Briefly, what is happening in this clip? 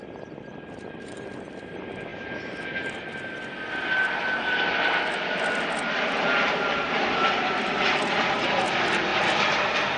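Airbus A330 jet engines at takeoff thrust as the airliner rolls past, lifts off and climbs away.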